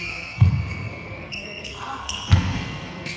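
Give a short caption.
Badminton rally.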